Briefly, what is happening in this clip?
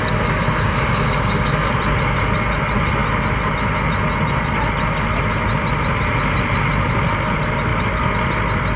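Combine harvester's engine running steadily.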